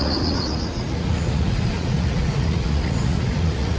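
Rapid, pulsing, high-pitched insect chirping that stops about a second in, over a steady low rumble.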